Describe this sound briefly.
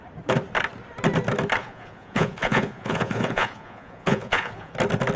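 Bucket band drumming with wooden sticks on upturned plastic five-gallon buckets, playing a marching rhythm.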